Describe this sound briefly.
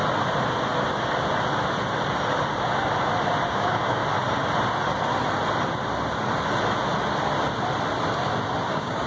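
Steady road traffic noise, with the engines of stopped vehicles running at idle.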